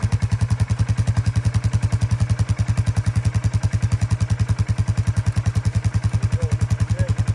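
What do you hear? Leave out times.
ATV engine idling steadily: a low, fast, even throb. Faint voices sound over it now and then.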